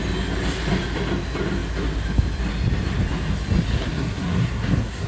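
Passing CSX freight train: two diesel locomotives running under load at the head of a double-stack intermodal train. It is a steady low heavy sound with irregular wheel clacks over the track.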